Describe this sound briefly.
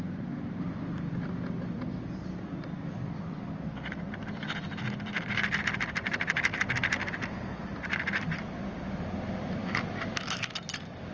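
Steady low background rumble.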